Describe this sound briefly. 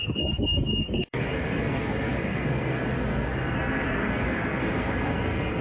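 Steady high-pitched jet whine over airport apron noise.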